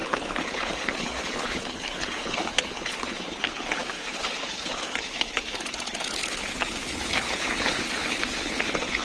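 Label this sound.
bike ride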